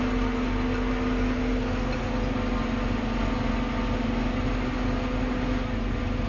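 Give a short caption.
Forage harvester running steadily while cutting standing maize for silage, heard from inside the cab: a continuous machine drone with a strong low hum.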